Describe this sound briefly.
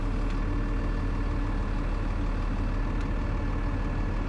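Mercedes MBE900 diesel engine of a Freightliner M2 roll-off truck running at idle while it powers the hydraulic tarp arm.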